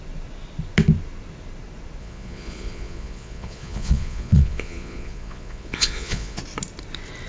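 Scattered light taps and clicks of a hand handling small items on a craft desk: a sharp tap about a second in, a dull knock a little past halfway, and a quick run of small clicks near the end.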